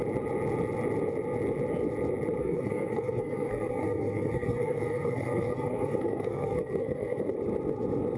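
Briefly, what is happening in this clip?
Steady rush of wind over the microphone of a moving cyclist's camera, with road noise from riding a bicycle on pavement.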